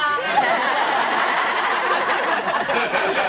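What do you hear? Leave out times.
An audience laughing.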